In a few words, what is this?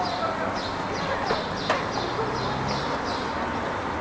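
street ambience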